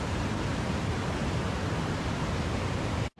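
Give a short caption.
Kilkila waterfall rushing over sandstone ledges in full, muddy flow: a loud, steady wash of falling water.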